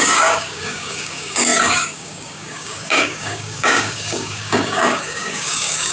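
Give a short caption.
A spatula stirring chopped vegetables frying in a nonstick kadai.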